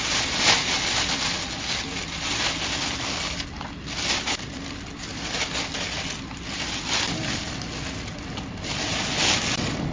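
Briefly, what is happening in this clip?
Thawed bacon slices handled on a wooden cutting board, peeled apart and laid flat: a continuous crackly rustle of sticky meat and fingers that swells and fades, with a few louder moments.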